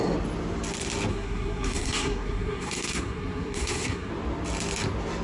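Welding work on a boat's exhaust pipe: short crackling bursts and metallic clicks come every half second to a second, with one sharp metal knock about a quarter second in.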